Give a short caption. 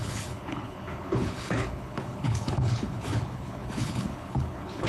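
Handling noise from an Air Jordan 13 sneaker being turned and pressed in the hand right by the microphone: scattered soft knocks and rustles of leather and laces against the fingers.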